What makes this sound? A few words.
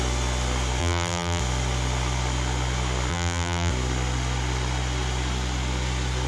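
RC helicopter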